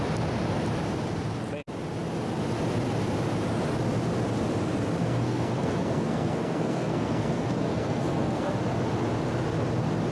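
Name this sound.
rushing noise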